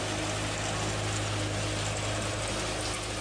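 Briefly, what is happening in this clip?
Lay-Mor 8C SweepMaster ride-on sweeper running as it drives, its Cummins diesel engine giving a steady drone under a constant noisy hiss.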